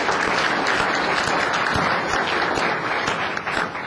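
An audience applauding, a dense patter of many hands clapping that eases slightly near the end.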